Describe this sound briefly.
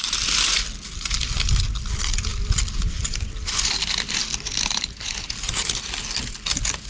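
Dry leaf litter and brush crackling and rustling in irregular bursts.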